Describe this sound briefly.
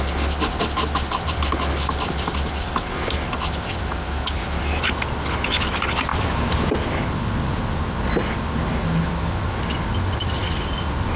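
Metal parts of a cast-iron staple binder clicking and tapping as they are handled and fitted together during reassembly: scattered sharp clicks, a few louder knocks, over a steady low hum.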